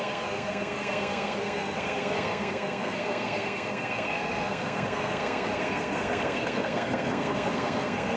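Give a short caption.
Freight train's coal hopper cars rolling past close by: steady noise of steel wheels on rail.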